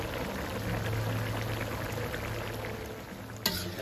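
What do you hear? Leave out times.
Chicken curry simmering in a wok, its thick sauce bubbling steadily.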